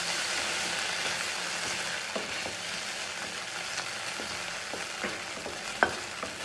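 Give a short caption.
Diced carrots and ground sweet corn sizzling in butter in a stainless steel kadai while a spatula stirs them. The spatula scrapes the pan and taps it a few times, and the pan rings briefly after each tap.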